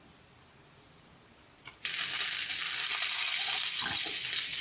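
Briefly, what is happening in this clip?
Butter sizzling and foaming as it melts in a pan while a spoon stirs it: a steady, loud hiss with scattered pops and crackles.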